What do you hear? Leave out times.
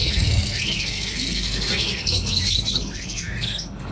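Caged Alexandrine parakeets chirping and calling in short whistled notes that swoop up and down.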